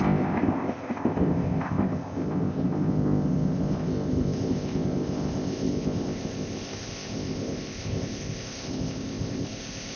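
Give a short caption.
Thunderstorm: heavy rain pouring steadily on pavement.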